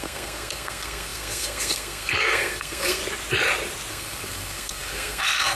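Fibrous husk of a green coconut being torn away by hand and teeth: three short ripping sounds, with a few small sharp clicks between them.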